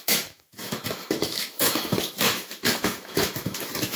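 Cardboard firework boxes being shifted and handled: a quick, irregular series of knocks and thumps, several a second.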